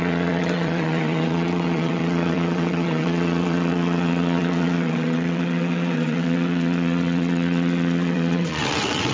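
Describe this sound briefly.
Trawler's engine running with a steady, unchanging drone.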